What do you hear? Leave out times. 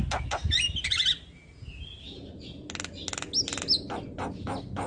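Javan myna singing in bursts: rapid runs of clicking notes mixed with squawks and whistles, broken by short pauses.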